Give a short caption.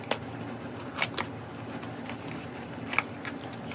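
A skincare product's packaging being opened and handled: a few scattered light clicks and taps over a faint steady hum.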